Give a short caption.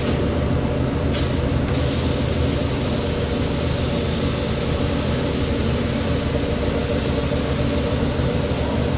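Compressed-air paint spray gun spraying a car body: a couple of short bursts of hiss.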